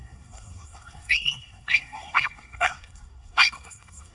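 Miniature schnauzer making a string of short, high-pitched squeaks and yips, about five or six over two and a half seconds, some sliding up, others sliding down. These are play noises while tussling with another dog.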